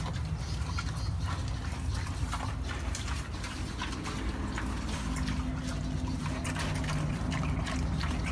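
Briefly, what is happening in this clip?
Pig eating fresh green vegetable stalks: wet chewing, smacking and crunching, a continuous run of small crackles and clicks.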